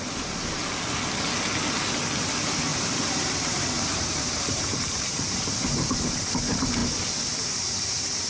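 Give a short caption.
Tyre and road noise from a car's rear wheel rolling over pavement, picked up by a camera mounted under the car beside the rear suspension.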